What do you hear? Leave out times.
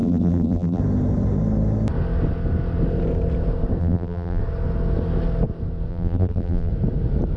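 Motorbike engine running under way, mixed with wind and road noise on a handlebar-mounted action camera.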